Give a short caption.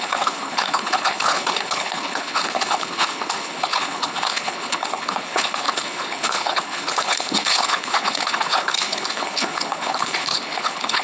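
Irregular light clicks and taps of small screws, nuts and a clear plastic plate being handled and fitted by hand on a desktop CNC frame.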